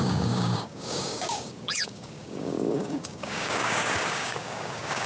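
A person snoring: one loud, deep snore at the start. It is followed by a couple of short, high sweeping chirps and some breathy noise.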